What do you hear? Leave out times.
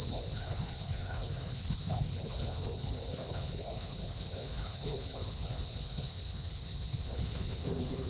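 Steady high-pitched drone of an insect chorus, unchanging throughout, over a low rumble, with faint distant voices now and then.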